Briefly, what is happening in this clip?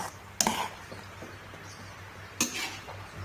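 A few faint clinks and knocks of a metal ladle against an aluminium pot as sautéed shrimp are spooned into the soup, about five in all; otherwise near silence with a low steady hum.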